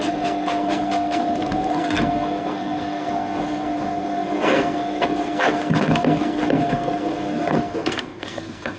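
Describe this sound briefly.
Cleaning a kitchen worktop: a cloth rubbing and wiping over the surfaces and round a toaster, with knocks and clatters as items are lifted and set down.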